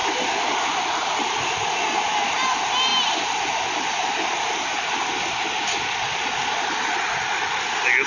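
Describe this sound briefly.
Whitewater river rapids rushing steadily over rocks, a constant, even roar of water.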